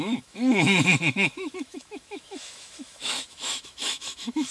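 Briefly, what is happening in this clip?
A man laughing in quick runs of short pitched bursts, with wheezy breaths in between.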